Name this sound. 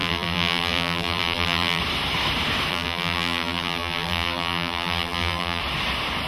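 freight train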